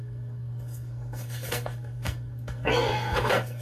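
Hard plastic diorama pieces handled and fitted together: a few light clicks, then a short rustling scrape near the end, over a steady low hum.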